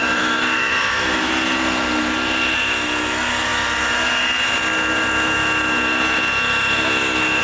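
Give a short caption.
Freya 90 model helicopter's glow engine and rotors running in flight, the pitch rising and falling as it manoeuvres.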